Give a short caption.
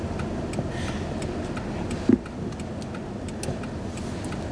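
A Jeep SUV's engine and road noise rumble steadily inside the cabin.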